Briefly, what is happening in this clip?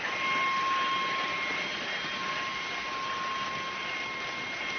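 Märklin HO model timber train rolling over the layout's track and points.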